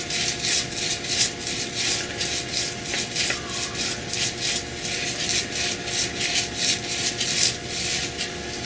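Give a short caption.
Paintbrush laying oil paint onto the flat top of a painted wooden speaker box.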